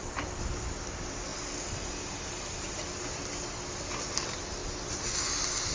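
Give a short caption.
Pork chops sizzling on the grate of a charcoal kettle grill as they are flipped with metal tongs, with a few light clicks from the tongs.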